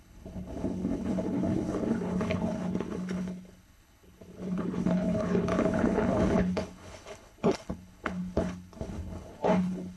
Rolling Cylinder In Large Plastic Pipe v2
Bant, Pipe, Plastic, Roll, Rolling